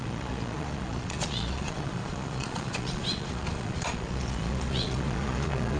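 Plastic grille and chrome trim pieces clicking and tapping as hands fit them together, a few sharp clicks with the loudest about four seconds in, over a steady low hum. Short high bird chirps come now and then.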